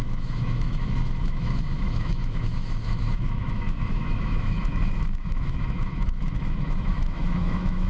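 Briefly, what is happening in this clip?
Polaris RZR side-by-side's engine running steadily while driving, with the rumble of tyres on a gravel road.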